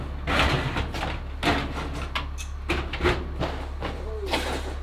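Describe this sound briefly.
Short, irregular scraping and sliding noises of a steel siding panel being handled and slid into place, over a steady low hum.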